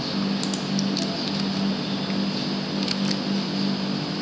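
Steady low background hum with a few faint, sharp computer-mouse clicks scattered through it.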